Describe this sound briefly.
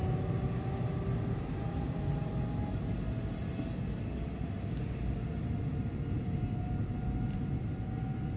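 Taiwan Railway EMU500 electric multiple unit pulling away and accelerating, its motor whine rising slowly in pitch as it draws off, over a steady low rumble.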